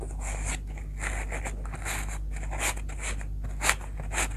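Satin ribbon loops being slid off a cardboard template: faint rustling and scraping of ribbon against cardboard, with a few brief louder scratches near the end.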